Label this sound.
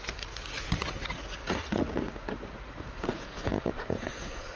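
fabric rustling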